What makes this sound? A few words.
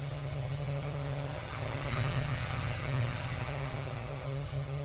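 van engine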